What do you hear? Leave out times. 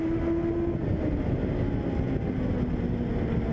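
Legend car's Yamaha motorcycle engine at racing speed, heard from on board.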